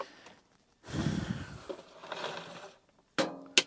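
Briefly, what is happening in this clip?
Plastic handling noises from a Numatic Henry vacuum cleaner being reassembled: a sharp click as the motor head is pressed onto the tub.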